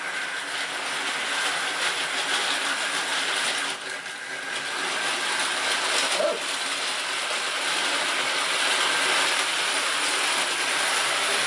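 OO gauge model train running around the layout, a model locomotive hauling old Tri-ang coaches: a steady whirr of the motor and the wheels rolling on the rails, with a single sharp click about six seconds in.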